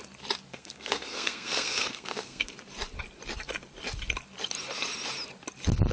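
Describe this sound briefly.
Close-miked chewing of a pan-fried marine-worm pancake, with irregular wet mouth clicks and a few heavier low bumps of biting and chewing.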